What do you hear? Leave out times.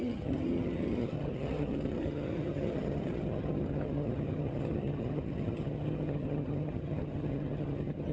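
1985 Honda CR500's two-stroke single-cylinder engine under load while riding, its pitch climbing and dropping back again and again as the throttle is opened and closed.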